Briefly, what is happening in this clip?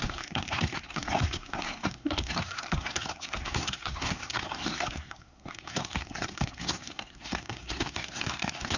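Irish red setter splashing in a plastic tub of water, pawing and dunking its head, in quick, irregular splashes.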